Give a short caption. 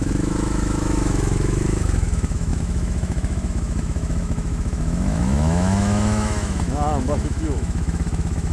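Trials motorcycle engines: a steady low engine running underneath, with revs swelling up and dropping back several times as a bike works up a climb.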